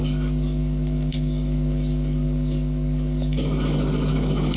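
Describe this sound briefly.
A steady low electrical hum.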